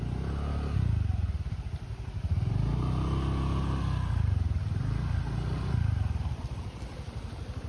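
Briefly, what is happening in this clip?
Small motorcycle engine running under way.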